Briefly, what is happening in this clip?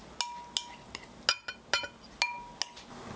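Repeated sharp glass clinks and ice knocking as crushed mint and lime are tipped from a glass bowl into a tall glass of ice cubes.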